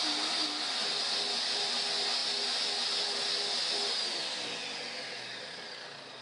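Two high-powered countertop blenders, a Vitamix and a Ninja, running together at full speed through thick vegetable soup with a loud, steady motor whine. About three and a half seconds in, the Ninja's button is pressed and the motor winds down, its pitch falling as the noise slowly fades.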